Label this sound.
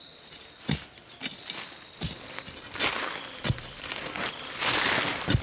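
digging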